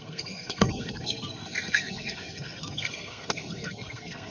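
Badminton rally, faint: about half a dozen sharp racket strikes on the shuttlecock at irregular intervals, with a heavier thud about half a second in.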